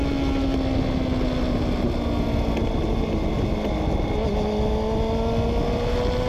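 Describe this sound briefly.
Honda CBR600 F3's inline-four engine running at motorway speed under a loud rush of wind noise.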